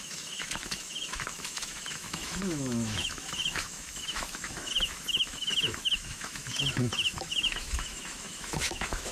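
Footsteps scuffing along a rocky dirt path, over a high, pulsed chirping that repeats about twice a second. A short falling vocal sound comes about two and a half seconds in.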